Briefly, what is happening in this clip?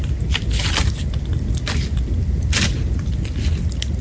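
Wood campfire crackling, with irregular sharp pops and knocks as the burning logs are poked and stirred with a stick, over a low steady rumble.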